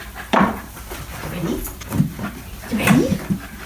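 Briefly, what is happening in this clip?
Airedale terrier puppy panting, with scattered knocks of paws and plastic as it steps on and off an upturned plastic stool and bucket.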